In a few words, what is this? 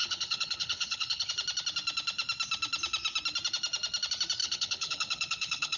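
dollarbird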